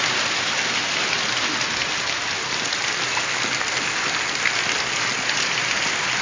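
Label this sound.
rain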